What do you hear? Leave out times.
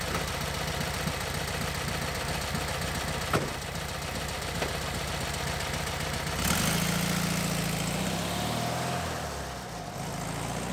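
1966 Volkswagen Karmann Ghia 1300's air-cooled flat-four engine idling steadily.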